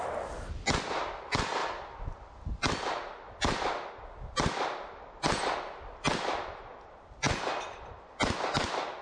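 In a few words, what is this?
pistol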